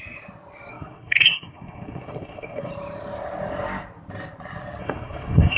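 Male ruby-throated bulbul (kutilang emas) giving one short, loud call about one and a half seconds in, over a faint steady background; a brief low thump near the end.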